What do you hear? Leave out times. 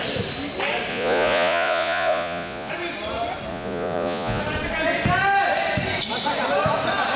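Basketball game in a large, echoing sports hall: the ball bouncing on the court amid voices of players and spectators calling out.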